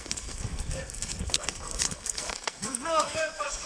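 Footsteps of a person walking over the forest floor, with soft thuds and short sharp cracks and rustles underfoot. A man's voice calls out about three seconds in.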